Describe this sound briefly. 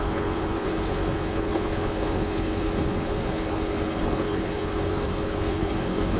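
Freshly overhauled Yamaha SRX engine running at a steady cruising speed, over a constant rush of wind and road noise.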